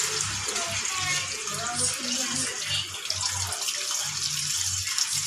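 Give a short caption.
Gasoline pouring steadily from a plastic bottle through a funnel into a motorcycle's fuel tank, filling the tank. A low hum comes and goes underneath.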